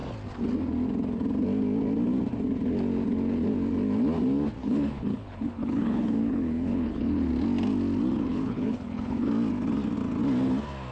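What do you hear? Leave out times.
Enduro motorcycle engine under hard riding, its revs rising and falling again and again, with short drops as the throttle is closed.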